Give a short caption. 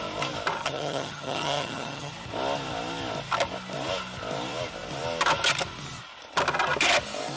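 Trail dirt bike engine revving up and down over and over as the bike rides a rough forest track.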